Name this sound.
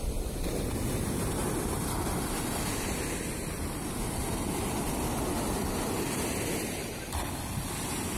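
ocean waves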